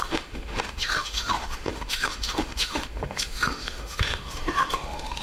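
Hard ice being bitten and chewed close to the microphone: a run of sharp, crisp cracks and crunches, about three a second, as the piece breaks up between the teeth.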